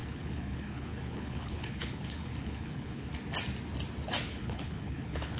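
Plastic bag crinkling as clay is worked out of it, in short scattered crackles over a low steady hum.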